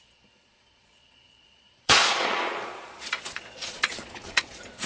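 A single gunshot about two seconds in, a sharp crack that dies away over about a second, followed by scattered sharp clicks and crackles.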